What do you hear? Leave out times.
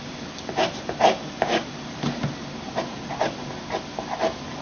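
Graphite pencil scratching on paper in hatching strokes.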